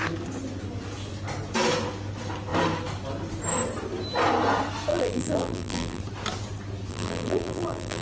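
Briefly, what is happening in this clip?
Indistinct chatter of voices in a restaurant dining room over a steady low hum.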